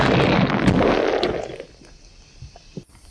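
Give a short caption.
Objects crushed one after another under a car tyre.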